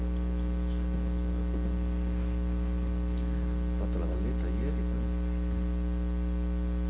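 Loud, steady electrical mains hum with a stack of overtones, carried through the room's microphone and sound system. Faint, indistinct voices come up briefly about halfway through.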